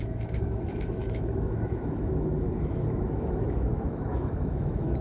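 Low, steady rumble of distant jet engines from Blue Angels display jets flying in formation, slowly growing a little louder.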